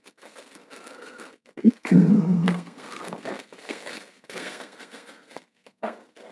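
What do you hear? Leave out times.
Plastic bubble wrap crinkling in irregular bursts as its tape is cut and the wrap is pulled open.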